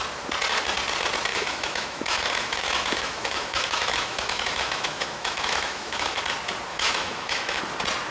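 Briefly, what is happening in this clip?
Roman candle bundle battery (Röder 'Römisches Lichterbündel Pink', a 300-shot pink-star cake) firing a rapid, continuous stream of small launch pops as it shoots pink stars skyward.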